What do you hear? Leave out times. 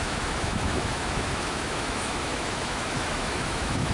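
Steady rushing of flowing river water, with uneven low rumbling underneath.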